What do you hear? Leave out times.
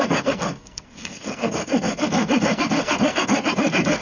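A small manual saw cutting through a fallen tree trunk with quick back-and-forth strokes.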